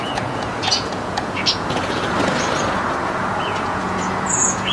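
Small garden birds calling: scattered short chirps and ticks over a faint steady hiss, with a louder downward-sliding call near the end.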